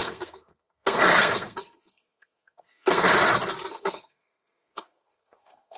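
1999 Tohatsu 3.5 hp two-stroke outboard being pull-started three times. Each pull gives about a second of the engine trying to catch before it dies away, so it will not keep running. The owner suspects the old fuel left in its tank.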